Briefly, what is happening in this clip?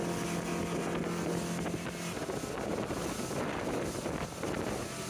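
Motorboat engine running under way.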